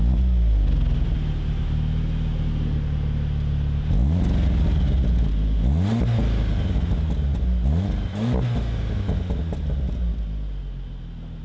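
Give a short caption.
VW Golf GTI Clubsport's turbocharged four-cylinder engine and exhaust, revved in several quick blips while standing. Later it is heard accelerating hard.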